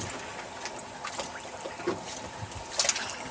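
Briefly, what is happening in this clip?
Water lapping and slapping around a small boat's hull, in irregular short splashes.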